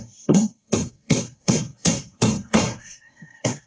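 Hammer driving bronze nails into a plywood boat hull: quick, even strikes, about three a second, with a short pause about three seconds in.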